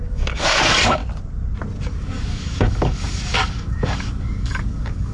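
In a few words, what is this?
camping gear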